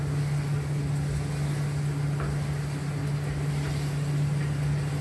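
Fish curry cooking in a pan on the stove: a steady sizzling hiss over a constant low hum, with a few light clicks.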